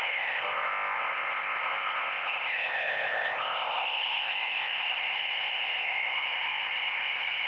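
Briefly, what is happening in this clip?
STIHL 070 two-stroke chainsaw ripping lengthwise through a Merbau log at high throttle. Its engine note dips and picks back up several times as the bar bogs under load.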